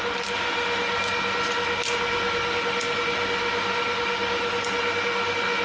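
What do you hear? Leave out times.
Touchscreen queue ticket dispenser with its built-in ticket printer: a steady electrical hum with a high whine and scattered light clicks.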